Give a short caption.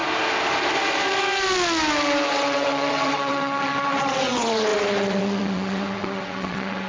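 Aston Martin DBR9 GT1's 6.0-litre V12 race engine.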